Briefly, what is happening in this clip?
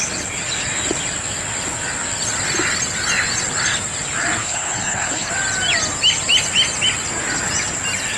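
Rural outdoor ambience: small birds chirping on and off over a steady high-pitched hum.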